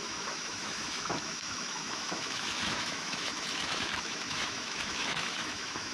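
Steady water noise, like running or sloshing water, with a few short sharp knocks or splashes scattered through it.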